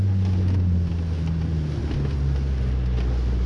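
Outboard motor driving a Zodiac inflatable boat across open water, its engine note dropping slowly and steadily, with wind and rushing water over it.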